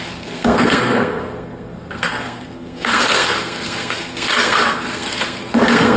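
Steel chains hung on a bench-press bar clanking and rattling through repetitions: three sharp clanks about two and a half seconds apart, each trailing off into a jingling rattle.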